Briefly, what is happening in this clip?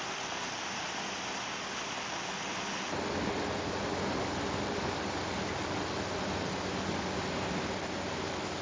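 Steady rushing of bulk coal pouring from a floating crane barge's conveyor chute into a ship's cargo hold.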